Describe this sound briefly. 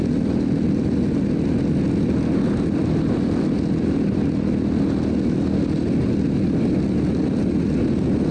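Yamaha Warrior 350 quad's air-cooled single-cylinder four-stroke engine running under load on a dirt track. Its note holds steady.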